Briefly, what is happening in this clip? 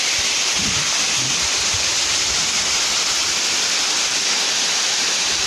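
Waterfall pouring into a pool.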